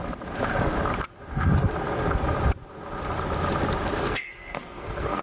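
Stunt scooter wheels rolling over rough asphalt, a loud steady rumble, in several short clips cut together, with a brief high squeal near the end.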